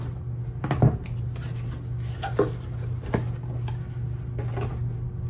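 Cardboard kit box handled on a wooden tabletop: a few light knocks as the box is slid out of its packaging and set down, the loudest about a second in, over a steady low hum.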